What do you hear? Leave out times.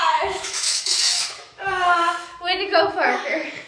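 Children's high-pitched voices, squealing and laughing without clear words.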